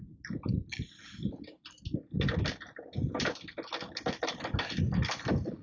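Home-made right-angle 'side bow' roller chain drive on a wind turbine running with no load: the chain, bent around a plywood wheel, clicks and knocks irregularly, several times a second, as it meshes with a small sprocket.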